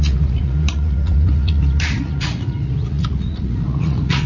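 A person slurping noodles and eating bakso soup, with short slurping and mouth noises a few times and a longer slurp about two seconds in, over a steady low hum that eases about two seconds in.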